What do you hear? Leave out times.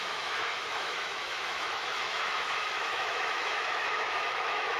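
A long freight train of open wagons and tank wagons rolling past on the rails, a steady, even rolling noise.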